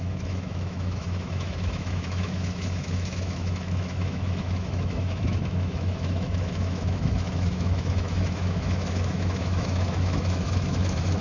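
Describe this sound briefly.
Engine of a compact rice combine harvester running steadily while it cuts and threshes rice, a low hum that grows louder as the machine comes closer.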